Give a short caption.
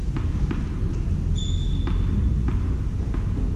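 Tennis rally in a reverberant indoor hall.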